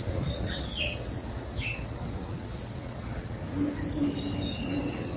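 Steady, high-pitched insect trill, unbroken throughout, with a few faint short chirps behind it.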